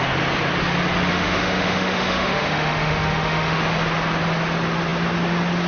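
Slow-moving freeway traffic: a steady wash of engine and tyre noise, with one vehicle's engine droning at a steady low pitch that drops slightly about two seconds in.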